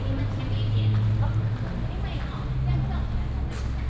Go into the old tunnel, Tourists, Traffic sound